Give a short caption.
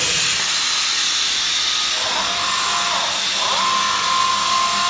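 MultiCam 5000 Series CNC router's gantry drives whining through rapid moves over a steady machine hiss.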